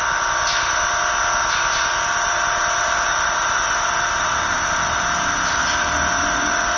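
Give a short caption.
Steady factory machinery noise with several constant whining tones, and a few faint clicks.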